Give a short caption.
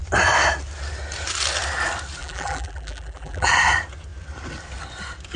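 Hand tools scraping and breaking into stones and old horasan lime mortar in a dug cairn.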